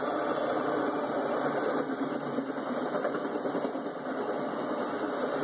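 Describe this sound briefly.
Autorack freight cars rolling past, their steel wheels running over the rails in a steady loud clatter.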